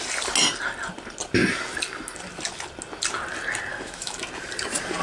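Spoons clinking and scraping against stainless steel plates and a serving dish, with scattered light clicks and a couple of louder knocks, amid the small sounds of two people eating rice by hand.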